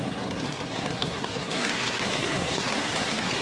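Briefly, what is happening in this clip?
A mass of fly maggots writhing and feeding on carrion.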